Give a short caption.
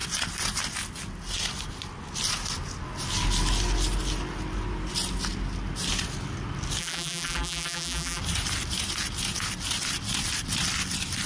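Gravel crunching and crackling underfoot in many small scattered clicks, over a low rumble.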